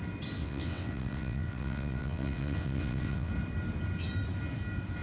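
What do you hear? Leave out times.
Double-stack intermodal freight train's loaded well cars rolling past close by. There is a steady low rumble.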